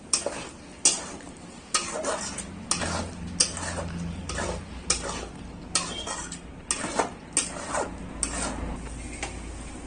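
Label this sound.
spoon stirring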